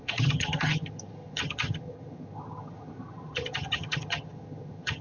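Computer keyboard being typed in short runs of keystroke clicks, with pauses between the runs.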